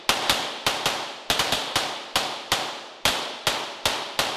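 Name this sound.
handgun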